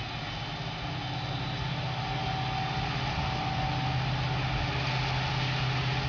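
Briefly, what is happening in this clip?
WDP4 diesel-electric locomotive's two-stroke V16 engine running as it approaches. A steady low drone grows gradually louder.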